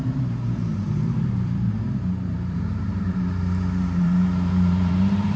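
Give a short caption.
Lamborghini Aventador's naturally aspirated V12 through an aftermarket exhaust, idling with repeated throttle blips that rise and fall.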